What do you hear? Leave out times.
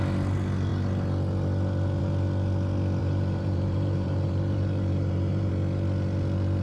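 Honda Supra 125 motorcycle engine, a single-cylinder four-stroke, driving the boat at high revs in top gear, running at a steady, unchanging pitch.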